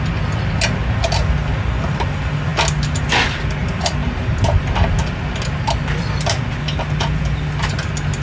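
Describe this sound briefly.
Light, irregular metallic clicks of a 10 mm wrench working the nylon-insert lock nut that holds a Mikuni carburetor to the intake manifold.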